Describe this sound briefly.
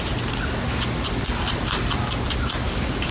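Small ink pad dabbed and tapped along the edges of cardstock leaves, inking them: faint, rapid light clicks and taps.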